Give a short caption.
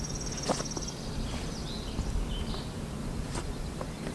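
A long wooden branch jabbed into a shallow muddy pond to probe the bottom, with a few knocks early on.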